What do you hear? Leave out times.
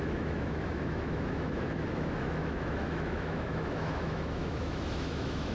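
A vessel's engines running with a steady low hum while under way, under wind buffeting the microphone and water rushing along the hull.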